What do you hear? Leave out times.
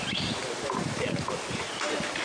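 Low voices of people talking, with scattered short clicks and taps.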